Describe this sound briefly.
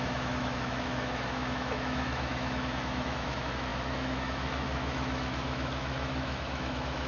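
Heavy diesel engines of a wheeled excavator and tractor running steadily.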